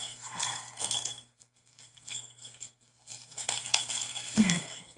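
A kitten's bell toy jingling and rattling in two bursts as it is batted about, with a dull thump near the end.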